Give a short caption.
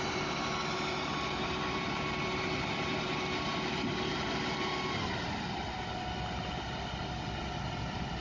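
Crane truck's engine running steadily.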